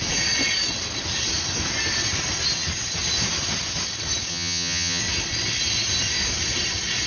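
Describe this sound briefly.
Freight train of tank cars rolling past close by, its steel wheels squealing against the rails with a high, steady screech over the rumble of the cars.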